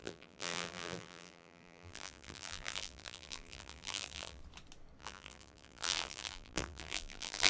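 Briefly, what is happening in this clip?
Hands opening a cardboard Panini Prime hockey box and tearing open its foil card pack: a run of irregular crinkling, rustling and small clicks.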